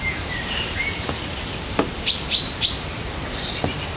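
A small bird chirping outdoors: three quick high chirps a little past the middle, with fainter calls earlier. A single sharp click about halfway through.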